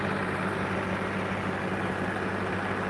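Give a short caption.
Tractor diesel engine running steadily while its hydraulics raise a loaded tipping trolley.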